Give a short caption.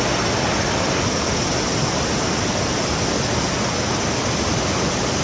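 Mountain stream rushing over and between rocks.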